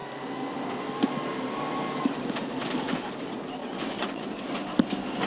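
Mitsubishi Lancer Evo IX rally car's turbocharged four-cylinder engine running hard, heard inside the cabin at speed on gravel, with a steady roar of tyres and stones and gravel clattering against the underbody; one sharper knock about four and a half seconds in.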